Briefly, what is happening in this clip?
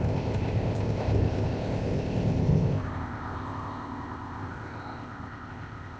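Heritage tram running at speed, heard from on board: a steady rumble and rattle of wheels on the rails with motor noise.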